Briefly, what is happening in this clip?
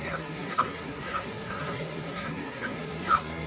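Eight-week-old puppy whimpering.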